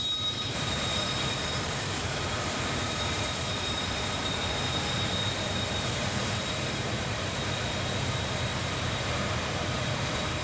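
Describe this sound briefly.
Freight train of covered hopper cars rolling past on a curve. Its steel wheels squeal with steady high-pitched tones over the noise of the rolling cars.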